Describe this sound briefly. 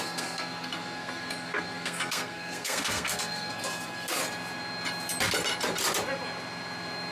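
Inside an M109A6 Paladin howitzer's crew compartment: the vehicle's machinery hums steadily under repeated metallic clanks and knocks as 155mm rounds and the breech are worked.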